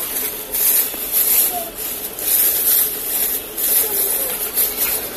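A thin plastic Macintosh bed-protector sheet crinkling and rustling as it is unfolded and spread over a bed, in a run of short crisp crackles.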